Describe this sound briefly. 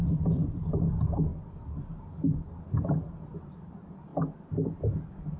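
Irregular knocks and slaps against a plastic fishing kayak's hull over a low steady hum.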